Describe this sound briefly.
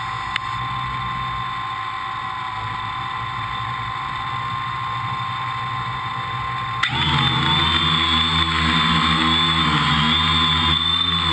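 Quadcopter's electric motors and propellers, heard close from its onboard camera, spin up suddenly with a short rising whine and run steadily on the ground.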